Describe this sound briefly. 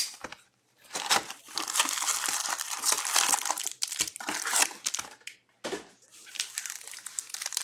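Hockey card packaging being ripped open by hand.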